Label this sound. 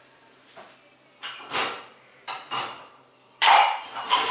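clinking objects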